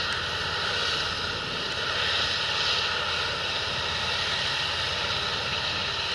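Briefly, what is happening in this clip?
Claas Lexion 770 combine harvester running while cutting wheat: a steady engine and threshing drone with a whine.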